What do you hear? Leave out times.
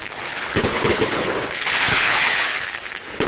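Aerial fireworks going off in quick succession: a near-continuous run of sharp bangs from launches and bursting shells.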